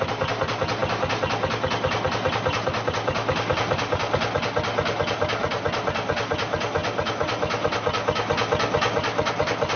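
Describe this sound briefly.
1935 Lanz Eilbulldog L9531's single-cylinder two-stroke hot-bulb engine running with a steady, rapid beat.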